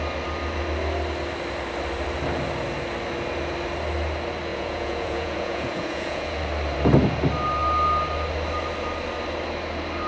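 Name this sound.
machinery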